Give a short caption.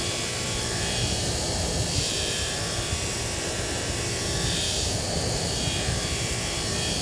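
Bench grinder running, its wire wheel scrubbing rust off the steel shank and head of an Estwing hammer.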